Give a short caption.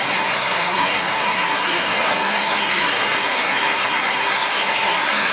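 Corded electric jigsaw running steadily, its blade sawing through a stack of two pine boards at once.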